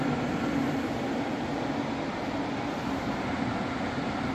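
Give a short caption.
Baseaire Airwerx 35P crawlspace dehumidifier running: a steady whirring hum of its fan with a low steady tone underneath.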